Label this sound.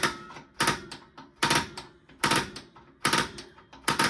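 stove igniter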